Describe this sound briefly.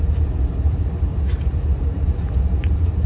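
A steady low hum, with a few faint crunches and clicks as a blue-tongued skink bites and chews a quail egg, cracking the shell.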